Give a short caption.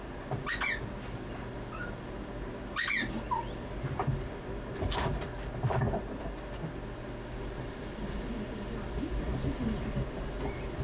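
A miniature pinscher scrabbling after a ball stuck under a sofa.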